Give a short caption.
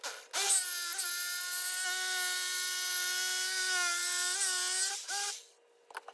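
A power saw cutting MDF sheet in four runs.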